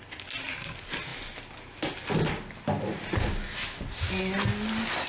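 Books and audiobook cases being handled and set down on a table: scattered soft knocks and rustles, with a heavier thump about three seconds in.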